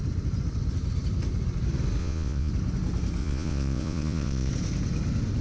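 Motorcycle engine running steadily while riding on the road.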